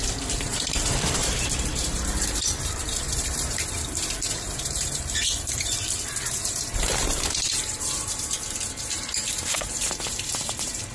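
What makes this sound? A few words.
lovebird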